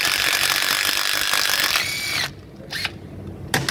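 Impact wrench undoing a bolt on a pickup's front hub, running loud for about two seconds. It then winds down with a falling whine. A couple of light metallic clicks follow near the end.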